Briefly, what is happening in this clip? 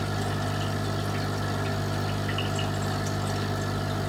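Steady low hum of an aquarium pump, with faint water trickling and small ticks of bubbles or drips over it.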